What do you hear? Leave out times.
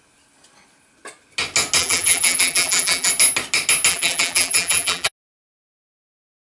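Small metal hammer tapping the flange of a copper boiler end held in a steel bench vise, in three runs of quick, even, ringing taps.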